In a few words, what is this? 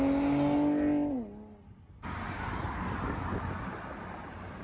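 car exhaust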